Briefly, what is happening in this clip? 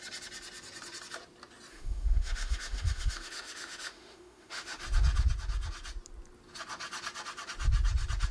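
Stiff paintbrush bristles scrubbing over the painted plastic surface of a scale model aircraft in spells of quick back-and-forth strokes, blending oil-paint weathering into the panel lines. The three loudest spells, later on, come with dull low thumps from the model being handled.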